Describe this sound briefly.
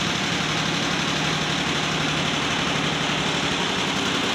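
24-head Barudan embroidery machine stitching denim back-pocket panels: a loud, steady, rapid mechanical clatter from many needle heads running together.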